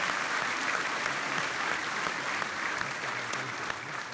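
Large audience applauding, a dense patter of many hands clapping that begins to die away near the end.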